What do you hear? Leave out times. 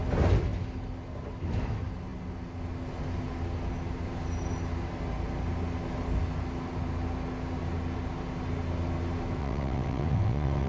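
MAN NL263 Lion's City city bus heard from inside the cabin, its six-cylinder diesel engine and drivetrain humming steadily as the bus pulls away and gathers speed.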